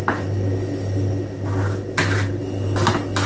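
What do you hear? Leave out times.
Steel spoon clicking and tapping against the dish at irregular intervals while smoothing a layer of soft semolina pudding, over a steady low hum.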